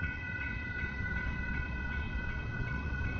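Railroad grade crossing warning bell ringing in a steady, rapid pulse of about three strokes a second, falling silent just before the end, over the low rumble of a slow freight train at the crossing.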